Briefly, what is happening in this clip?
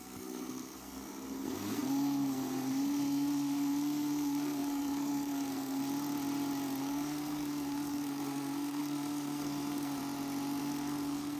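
Nitro model-airplane engine driving an RC fan boat's propeller, running with a steady high buzz.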